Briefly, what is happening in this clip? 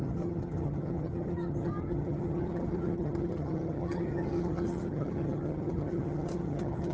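Cabin noise of a Boeing 737-800 slowing on its landing rollout.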